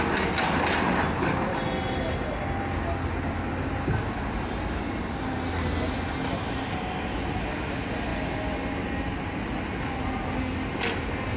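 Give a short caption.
Tracked hydraulic excavator's diesel engine running steadily as the arm works.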